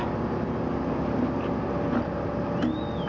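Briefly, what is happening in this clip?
Hydraulic scrap metal baler and excavator running.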